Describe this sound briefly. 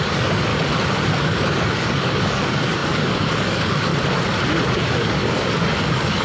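River water rushing steadily over a rocky riffle, an even, unbroken wash of noise.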